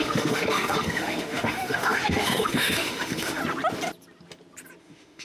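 A class of children getting up from their desks and moving across the room together: scattered small voices and short knocks and bumps of chairs and desks. The bustle cuts off suddenly about three-quarters of the way in.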